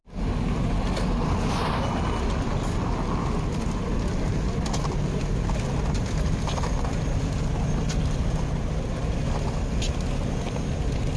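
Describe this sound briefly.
Busy city street traffic: cars and heavier vehicles passing in a steady rumble.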